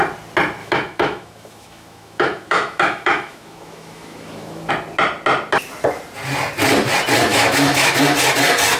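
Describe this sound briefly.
Brass-backed backsaw cutting a series of crosscut kerfs in a white oak board, in quick back-and-forth strokes.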